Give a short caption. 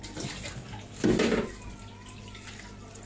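Kitchen tap running into a bowl in a stainless steel sink, with about five knocks and splashes as tomatoes are handled and dropped into a bowl of water.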